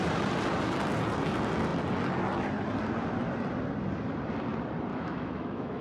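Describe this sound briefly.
Formation of three jet aircraft passing overhead.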